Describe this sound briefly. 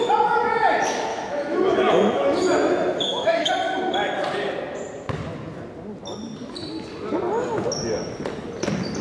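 A basketball dribbled on a hardwood gym floor, with repeated sharp bounces, sneakers squeaking and players' and coaches' shouts, all echoing in a large, mostly empty gym.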